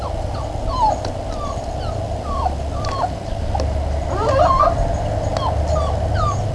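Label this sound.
animal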